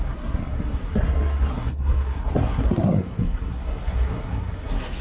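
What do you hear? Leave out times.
Camping gear being handled and packed: a series of knocks, clatters and scrapes over a steady low rumble.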